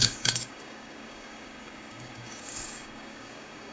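A few quick small metallic clicks of fly-tying tools being handled at the vise in the first second, then only a faint hiss.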